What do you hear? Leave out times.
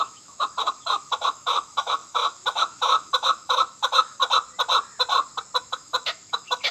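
Chukar partridge calling.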